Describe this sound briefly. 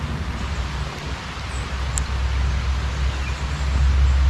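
Steady rain falling on the lake surface and the boat.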